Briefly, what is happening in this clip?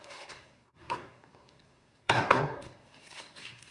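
Small wooden pieces handled on a workbench: irregular knocks and short scraping sounds.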